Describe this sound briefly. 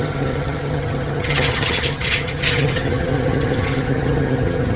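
Mercedes-Benz Citaro city bus engine idling while the bus stands still.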